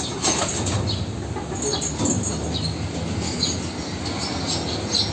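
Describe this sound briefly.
Domestic pigeons in a wire-mesh loft: faint, scattered wing flaps and light clicks of birds shifting about.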